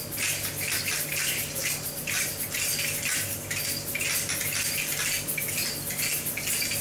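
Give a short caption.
A group of people playing small hand percussion together in a free improvisation: shakers, clappers and small metal percussion rattling and clicking in a dense, continuous clatter.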